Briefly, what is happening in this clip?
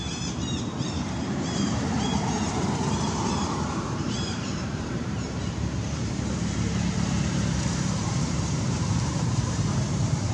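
A motor vehicle on the road.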